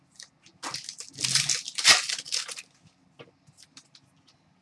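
Wrapper of a hockey trading-card pack crinkling and tearing as it is opened: a run of crackling bursts starting about a second in and lasting about two seconds, then a few light clicks and taps.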